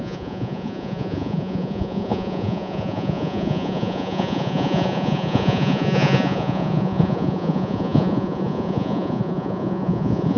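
Car engine hum and road noise heard from inside the cabin, growing gradually louder as the car picks up speed along the street. A brief rush of noise rises and falls about five and a half seconds in.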